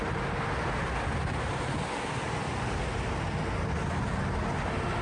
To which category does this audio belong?
Sound effects > Vehicles